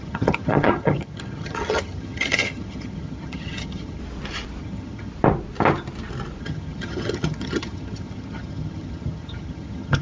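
A small spatula scraping thick yogurt across crisp toast biscuits and knocking against the dishes: a cluster of scrapes and taps at the start, two sharp clicks about half a second apart near the middle, then a few lighter taps.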